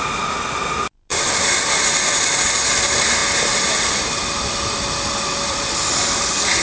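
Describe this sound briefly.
Miniature live-steam locomotive hissing steadily as it blows off steam.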